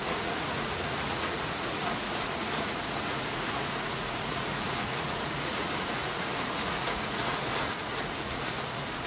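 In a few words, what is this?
rain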